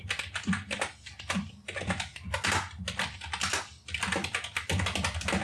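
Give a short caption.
Typing on a computer keyboard.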